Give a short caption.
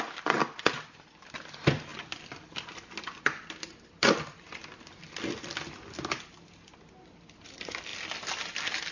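Thin plastic film being peeled off a clear plastic food tray, crinkling and crackling in irregular bursts with clicks from the flexing tray.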